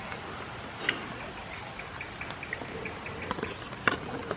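Light rain pattering, scattered drops ticking, with a few louder clicks near the end.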